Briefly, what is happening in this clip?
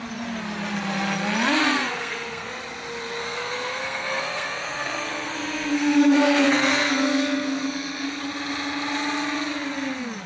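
Electric motors and propellers of an acrobatic multicopter whining in the air, the pitch rising and falling with the throttle.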